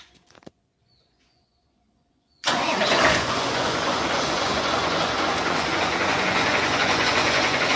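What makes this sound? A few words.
diesel engine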